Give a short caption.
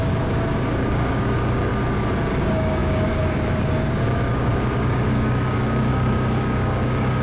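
A vehicle engine running loud and steady, close to the microphone, its pitch shifting a little now and then.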